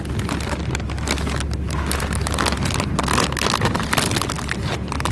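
Clear plastic sleeve around a potted orchid crinkling and rustling as a hand pushes into it: a dense run of crackles, busiest in the middle, over a steady low hum.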